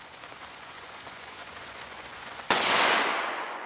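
One AR-15 rifle shot about three-quarters of the way in: a sharp crack that trails off in a long echo over more than a second. Before it, only a steady faint hiss.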